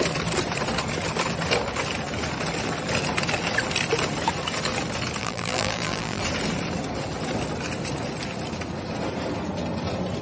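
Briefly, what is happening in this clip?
Industrial twin-shaft shredder running steadily, with a dense stream of cracks and snaps as it tears a motor scooter's plastic body panels and frame apart.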